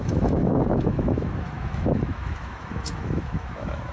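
Wind buffeting the handheld camera's microphone in gusts, strongest in the first two seconds, over a low steady rumble.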